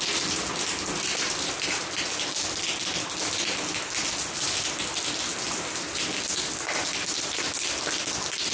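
Gentle rain falling steadily, with the close patter of many separate drops splashing on concrete paving and garden stones.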